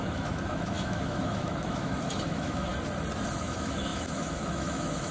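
A bhatura deep-frying in a kadhai of hot oil: the oil starts sizzling about halfway through as the dough goes in. A steady low rumble is the loudest sound throughout.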